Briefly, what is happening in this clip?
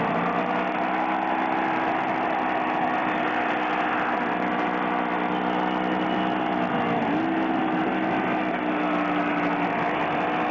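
Sport motorcycle engine heard onboard at track speed over rushing wind, its note rising and falling with the throttle.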